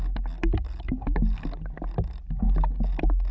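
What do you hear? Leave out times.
Water movement heard through a submerged camera: a steady low rumble with irregular clicks and knocks throughout.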